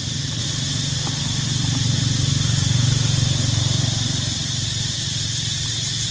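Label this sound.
vehicle engine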